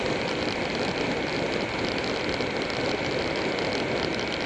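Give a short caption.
Buell 1125R motorcycle's V-twin engine running at road speed through mountain curves, mixed with steady wind rush on the bike-mounted camera.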